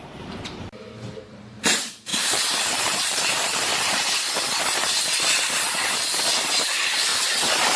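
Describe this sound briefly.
Monair hybrid steam cleaner's wand spraying steam into an engine bay.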